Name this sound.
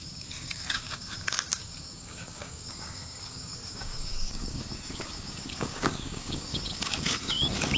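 campfire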